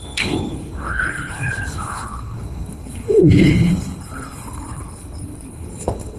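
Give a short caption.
Chalk tapping and scratching on a chalkboard as letters and bonds are written.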